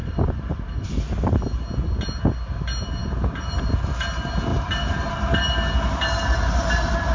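CSX freight train's diesel locomotives approaching and running past at a grade crossing, a heavy steady rumble growing as they reach the microphone. A crossing bell rings repeatedly over it, about every two-thirds of a second.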